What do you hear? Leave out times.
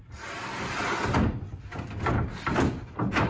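A sheet of plywood scraping as it is slid across a wooden two-by-four frame, with several sharp knocks along the way.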